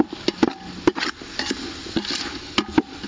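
Sliced lemongrass and aromatics sizzling in hot oil in a large aluminium stockpot, stirred with a metal ladle that knocks and scrapes against the pot's sides again and again at an uneven pace.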